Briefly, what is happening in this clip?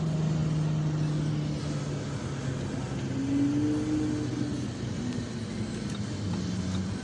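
Lamborghini Huracán STO's V10 engine and tyre noise heard from inside the cabin while cruising on track, the engine tone shifting up and down in pitch.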